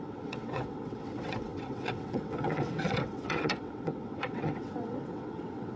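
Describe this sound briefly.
Handling noise of cloth rustling against a phone microphone.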